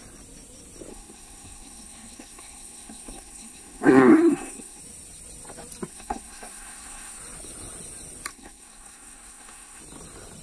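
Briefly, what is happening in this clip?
Chewing and mouth-smacking of a man eating rice and pork trotter with his hands, with many soft clicks, over a steady high-pitched insect chorus.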